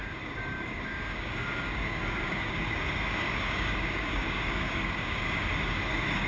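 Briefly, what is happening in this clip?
Wind rushing over the microphone in flight under a paraglider, with a flight variometer beeping in several runs of short beeps whose pitch steps up and down, the signal that the glider is climbing in lift.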